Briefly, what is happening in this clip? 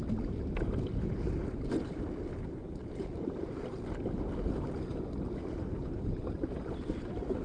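Steady wind rumble on the microphone mixed with water sloshing and paddle strokes splashing as a kayak is paddled in through the surf.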